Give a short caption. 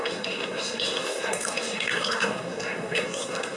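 A person chewing a mouthful of couscous close to the microphone: quiet, with scattered small wet mouth clicks and smacks.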